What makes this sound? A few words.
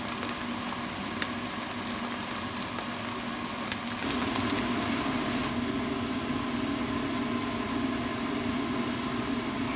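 spoon and bowl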